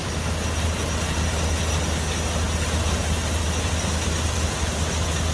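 Antique grain threshing machine running, driven by a flat belt from a tractor: a steady, loud mechanical din over a low engine drone.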